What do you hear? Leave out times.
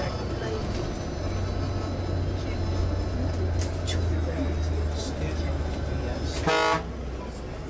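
Bus engine running steadily, heard from inside the cabin, with city street noise.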